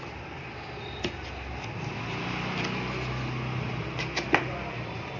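A cardboard box being handled, with a few light taps and clicks from fingers and the box, the sharpest about three-quarters of the way through. A steady low hum runs underneath.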